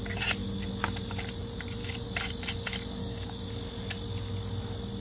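Small-engine electric starter being handled: a few light metallic clicks and taps as the end cap and a through-bolt are fitted and lined up, the sharpest about half a second in and a cluster a little past two seconds. Under them runs a steady high hiss and a low hum.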